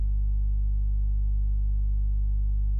Poznan, living room - subwoofer
sounds of circuits of my 150W subwoofer. no audio source is connected to it. this is its heartbeat. recorder gain cranked up to pick up the vibrations.